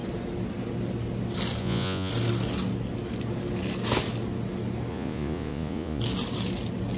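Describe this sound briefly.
Steady low hum of supermarket chiller cabinets.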